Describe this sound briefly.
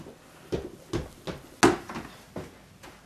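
Footsteps climbing wooden stairs.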